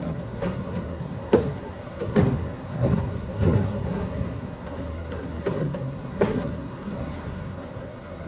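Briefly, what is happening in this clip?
Front-loader garbage truck's diesel engine running.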